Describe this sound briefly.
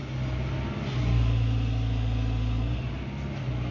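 Backhoe loader's diesel engine running under load, its level swelling and easing as the digging arm works, with the steel bucket knocking and scraping on broken asphalt and dirt several times.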